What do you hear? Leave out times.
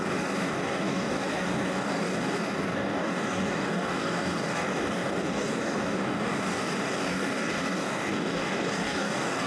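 JCB Fastrac tractor's diesel engine running steadily under load, pulling a Kuhn VB 2160 round baler that is picking up and baling hay, the two machines' noise blending into one even drone.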